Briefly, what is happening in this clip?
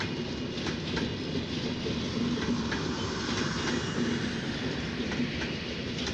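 A passenger train running past close by, its wheels clattering steadily over the rail joints.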